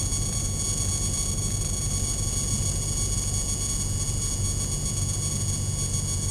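Cabin drone of a light single-engine propeller aircraft on final approach: a steady, even engine and propeller hum with a thin high whine above it.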